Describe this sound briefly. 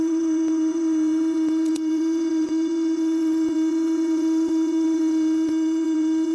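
Breath-alcohol test instrument sounding one steady, loud, buzzing tone while a breath sample is blown into its tube.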